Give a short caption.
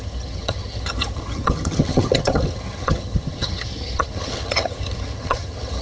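Fixed-blade Farnhawk knife stabbed point-first into a sawn wooden stump again and again.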